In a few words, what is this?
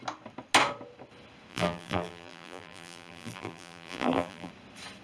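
mallet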